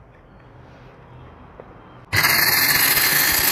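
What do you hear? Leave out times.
Sujata 900-watt mixer grinder grinding whole turmeric roots in its steel jar.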